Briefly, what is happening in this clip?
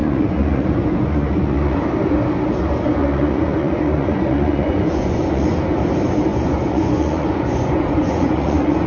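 MTR Tsuen Wan line M-Train heard from inside the passenger car, pulling out of a station and running into the tunnel: a steady rumble of wheels and running gear with a constant hum.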